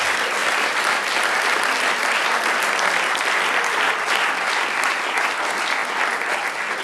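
A theatre audience applauding, a dense, steady clapping of many hands.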